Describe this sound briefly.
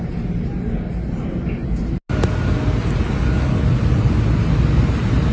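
Wheel loader's diesel engine rumbling as it pushes snow.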